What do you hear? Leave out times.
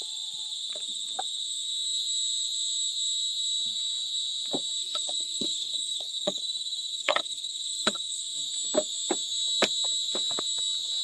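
Steady, high-pitched drone of insects, with scattered light clicks, snaps and knocks on top. The brush cutter engine is not running.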